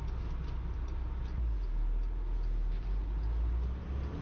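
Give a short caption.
A 2012 Volkswagen T5 van's 2.0 TDI four-cylinder diesel (84 hp) driving on the road, a steady low rumble of engine and tyres heard from the driver's seat.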